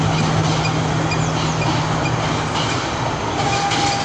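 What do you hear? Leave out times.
Class S12 diesel-electric multiple unit moving away down the line. Its steady engine hum and rumble fade as it recedes.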